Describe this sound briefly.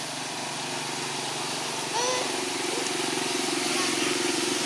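A motor vehicle's engine.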